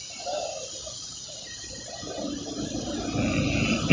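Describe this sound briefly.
Low background noise.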